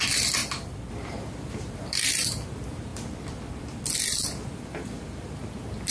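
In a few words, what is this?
ratchet wrench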